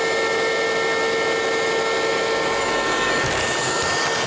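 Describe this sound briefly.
Miele Scout RX2 robot vacuum cleaner running.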